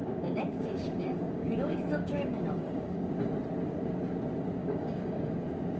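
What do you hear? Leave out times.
Cabin noise inside a JR East E231 series electric commuter train running at speed: a steady low rumble of the wheels on the rails, with occasional faint clicks.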